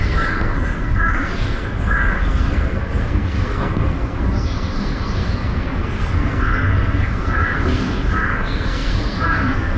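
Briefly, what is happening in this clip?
A bird calling.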